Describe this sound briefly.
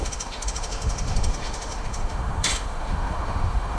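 Outdoor ambience.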